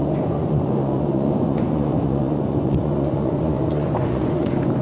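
Steady low hum with an even hiss underneath, and three faint short clicks about one, three and four and a half seconds in.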